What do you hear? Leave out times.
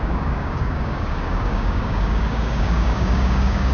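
Urban road traffic, cars driving past steadily, mixed with a low wind rumble on the microphone of a moving scooter.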